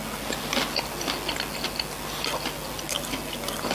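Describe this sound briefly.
A person chewing a mouthful of shredded chicken salad with kohlrabi and carrot: a run of small, irregular clicks.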